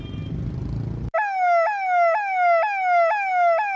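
Low street-traffic rumble, cut off about a second in by an emergency-vehicle siren. The siren is a tone that falls in pitch and jumps back up, about two cycles a second.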